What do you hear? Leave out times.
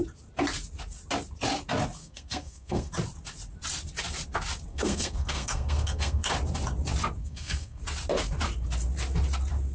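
Irregular knocks and clatters of bathroom cleaning: a long-handled cleaning tool and objects being moved around in a small tiled room.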